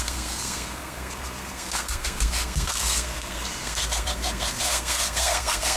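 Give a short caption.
Distress Crayon rubbed over acrylic-painted paper: short scratchy rubbing strokes in three brief spells.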